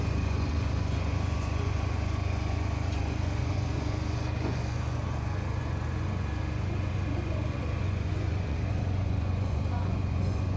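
Portable petrol generator running steadily, a constant engine hum with no change in speed.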